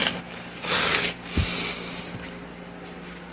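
Soft handling noises: a brief rustle near the start, another about half a second in, and a low thump just under one and a half seconds in, over a steady low hum.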